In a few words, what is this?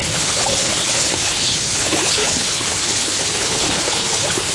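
frog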